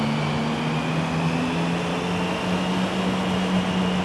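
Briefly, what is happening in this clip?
2008 Triumph Speed Triple's three-cylinder engine running under way, over road noise.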